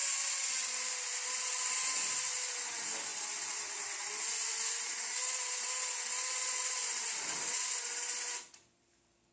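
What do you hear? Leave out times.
AmpFlow M27 electric motor driving a walker's twin ACME-screw track actuators through a 3-to-1 gear reduction and chain, lifting the handlebars under a person's weight as he stands.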